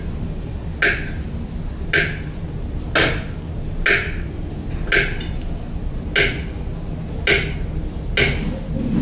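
Kitchen knife slicing a peeled banana into rounds on a plate, the blade clicking against the plate about once a second, ten cuts in a row.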